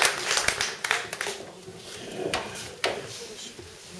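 Scattered audience clapping that thins out and dies away over the first second or two, followed by a few isolated knocks.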